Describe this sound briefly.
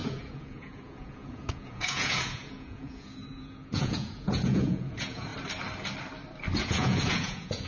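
Automatic spout-pouch filling machine running.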